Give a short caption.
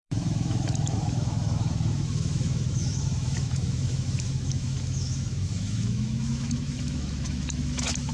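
An engine running steadily with a low hum.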